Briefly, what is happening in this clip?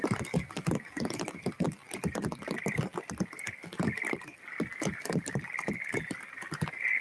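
Rain pattering on the microphone: dense, irregular crackling taps and thumps throughout, over a steady high-pitched chirring.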